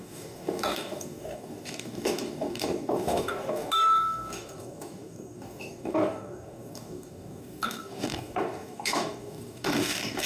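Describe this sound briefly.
A plastic syringe knocking, clicking and scraping against the inside of a glass beaker as it is worked in a thick, viscous liquid, with the glass ringing briefly.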